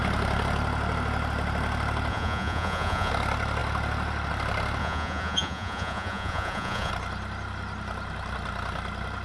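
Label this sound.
tractor engine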